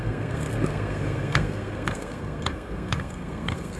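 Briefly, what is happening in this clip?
Fingers mixing rice with chicken curry on a steel plate: soft squishing with scattered small clicks, over a steady low hum.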